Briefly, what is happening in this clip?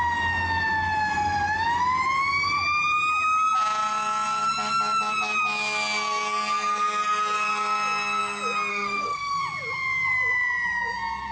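2000 Seagrave fire engine approaching with its siren sweeping in long, uneven slow falls and rises, over a low engine rumble.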